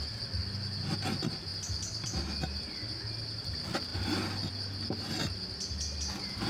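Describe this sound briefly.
Insects droning steadily at a high pitch.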